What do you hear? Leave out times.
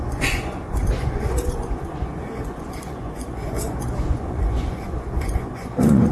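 Knife peeling a raw potato by hand: a run of short scraping strokes of the blade against the skin.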